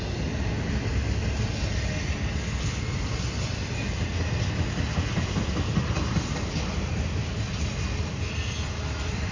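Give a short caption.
Double-stack intermodal freight cars rolling past: a steady rumble and clatter of steel wheels on the rails.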